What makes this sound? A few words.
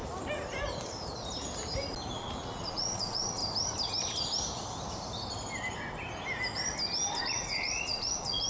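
birds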